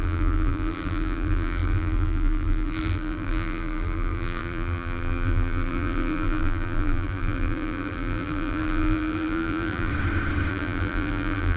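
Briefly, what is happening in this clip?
Dirt bike engine running while riding along a gravel track, its pitch wavering with the throttle.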